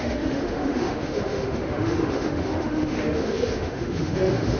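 Rubbing and rustling handling noise on a handheld camera's microphone while walking, with faint voices in the background.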